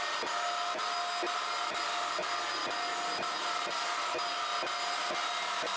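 Domestic floor polisher fitted with white non-abrasive fibre pads, running steadily over a wet slurry of water and marble-polishing powder on a marble floor during the polishing stage. Its motor gives a steady whine with a regular tick about twice a second.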